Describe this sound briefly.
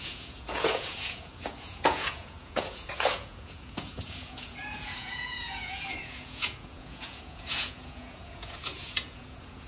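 Steel plastering trowel scraping and tapping as cement mortar is pressed onto and smoothed along the edge of a concrete-block wall, giving scattered sharp clicks.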